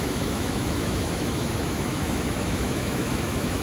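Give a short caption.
The Rhine Falls, a large river waterfall, rushing loudly and steadily, a dense even roar of falling water.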